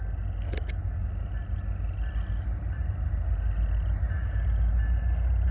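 Distant Union Pacific diesel locomotives hauling a train of tank cars: a low, steady rumble that grows louder near the end as the train approaches.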